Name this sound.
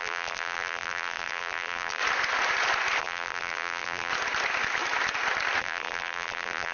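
crowd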